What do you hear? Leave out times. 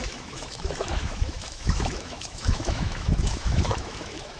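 Kayak paddling: the paddle blades dip and splash, with water trickling off them, while wind buffets the microphone in irregular gusts.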